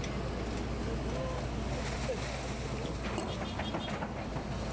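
Hitachi hydraulic excavator's diesel engine running steadily under load as the bucket digs and lifts a load of refuse, with a few short clatters in the second half.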